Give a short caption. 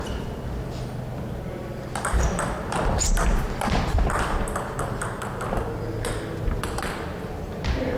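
Table tennis rally: the ball clicking off the bats and the table, faint. A few scattered clicks come first.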